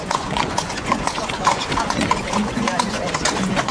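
Horse's hooves clip-clopping on stone paving as it pulls a carriage, a quick, uneven run of sharp strikes. Voices can be heard faintly in the background in the second half.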